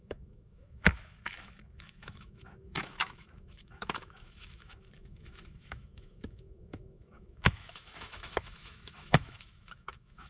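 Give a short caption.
Wood being chopped with a blade.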